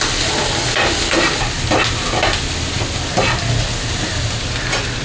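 Chopped onion, tomato, green chilli and egg sizzling in oil in a frying pan while a steel slotted spatula stirs them, scraping and knocking against the pan about seven times.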